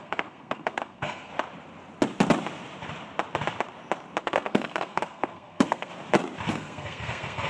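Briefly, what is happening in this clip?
Aerial fireworks shells bursting in quick succession: dense runs of sharp bangs and crackles, broken by a few short lulls.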